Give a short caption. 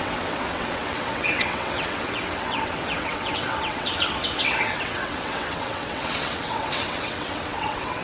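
Steady high-pitched drone of insects in the trees and grass, with short bird chirps scattered throughout.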